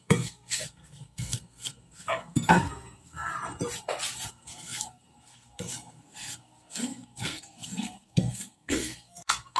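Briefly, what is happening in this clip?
Wooden spoon stirring crushed graham crackers and melted butter in a bowl, making faint, irregular scrapes and knocks against the bowl's sides.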